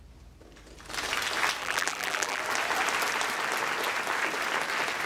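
Audience applause breaking out about half a second in and going on steadily, as the choral piece ends.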